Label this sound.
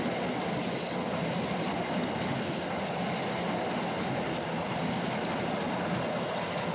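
train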